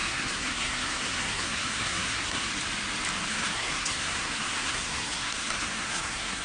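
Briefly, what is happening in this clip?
Steady rain falling, with scattered individual drops heard as sharp clicks above the even hiss.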